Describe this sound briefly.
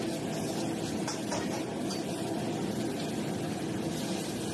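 Gas wok burner and kitchen extraction hood running with a steady rush of noise, while a metal ladle clanks and scrapes against a steel wok as stir-fried noodles are tossed and served. The clanks come now and then.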